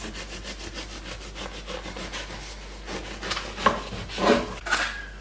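Serrated bread knife sawing back and forth through a crusty loaf on a wooden chopping board, a quick rasping of short strokes. The strokes grow louder in the second half, with a sharp, loud one near the end.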